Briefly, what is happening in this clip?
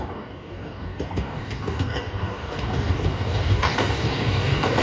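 Rapid Marine Liner electric train passing.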